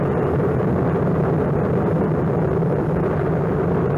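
Kilauea's lava fountain erupting: a steady, deep rushing roar with no breaks.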